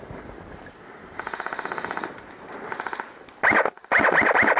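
Airsoft guns firing: a faint, fast string of shots about one and a half seconds in, then, from near the end, an airsoft rifle firing loud, rapid, evenly spaced shots in quick strings.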